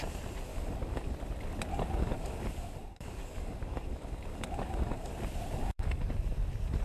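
Strong wind buffeting the tent and rumbling on the microphone, with a few faint knocks.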